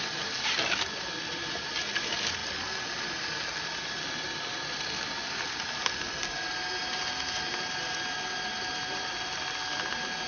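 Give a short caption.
Electric spiral gold-panning wheel running.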